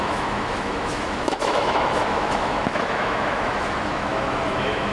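Steady rushing hum of the air dome's blowers, with two sharp knocks of a tennis ball about one and a half seconds in and again near three seconds.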